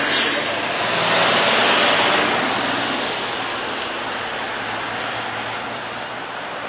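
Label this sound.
bus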